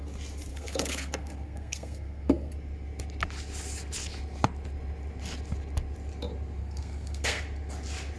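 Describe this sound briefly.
Scattered clicks and knocks as a Solo backpack sprayer is handled on a steel workbench and its pump lever is worked to pressurise the tank, over a steady low hum.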